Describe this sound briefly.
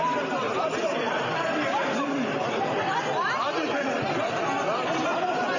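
A crowd of men shouting and arguing over one another during a scuffle in a large hall, a steady din of many overlapping voices with no single speaker standing out.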